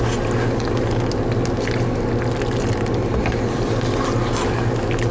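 Wooden spoon folding pasta shells into cheese sauce in a skillet: soft squelches and light scrapes against the pan, over a steady low hum.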